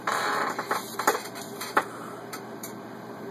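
Stiff vinyl upholstery layers rustling as they are pulled out from under the sewing machine's presser foot: a brief rustle near the start, then two sharp clicks less than a second apart.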